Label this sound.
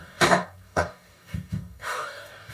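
breath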